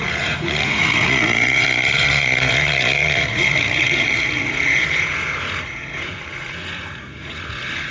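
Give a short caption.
Motocross bikes revving through a dirt berm turn one after another, engine pitch rising and falling as they pass.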